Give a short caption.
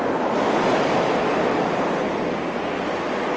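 Road traffic on a hill street.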